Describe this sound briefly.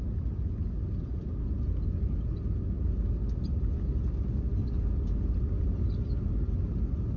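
Airbus A320neo with Pratt & Whitney geared turbofans on its landing rollout, heard from inside the cabin: a deep, steady rumble of the wheels and engines on the runway with the ground spoilers raised.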